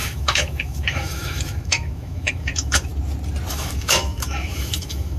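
Scattered light metallic clicks and clinks of sockets and hand tools being handled, with one sharper click about three and a half seconds in.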